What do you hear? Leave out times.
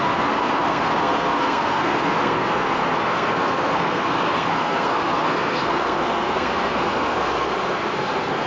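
Steady rushing noise of road traffic, an even hum that holds at the same level.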